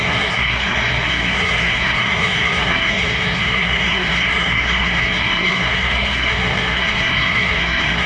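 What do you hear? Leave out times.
A small motor's steady hum, with a constant low tone and a higher whine over it.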